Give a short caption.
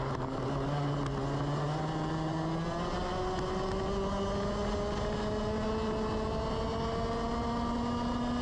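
125cc two-stroke TaG kart engine at racing speed, heard from on board.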